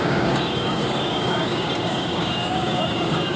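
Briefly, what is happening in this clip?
Many motorcycle engines running together close by, mixed with men's shouting voices.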